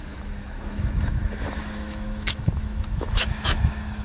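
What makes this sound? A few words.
wind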